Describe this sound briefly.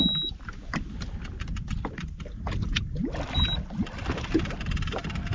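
Daiwa Seapower electric fishing reel whining as it winds line in from the deep.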